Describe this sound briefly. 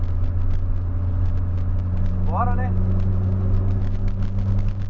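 Steady low drone of a 2008 Volkswagen Polo Sedan being driven, heard from inside the cabin: engine and road rumble. A few brief vocal sounds come from the driver.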